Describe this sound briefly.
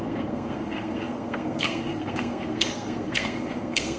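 Crisp crunching of a fresh lettuce leaf wrap being bitten and chewed close to the microphone.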